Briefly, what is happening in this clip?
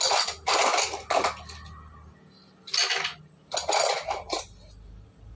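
A metal utensil clinking and scraping against a bowl in short, irregular bursts.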